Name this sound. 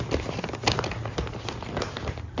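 paper bag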